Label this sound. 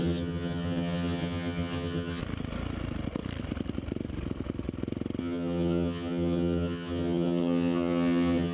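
dirt bike engine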